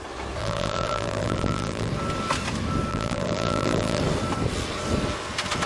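Backup alarm of a forestry forwarder beeping about twice a second, over the low rumble of the machine's diesel engine, with a steady whine for the first few seconds.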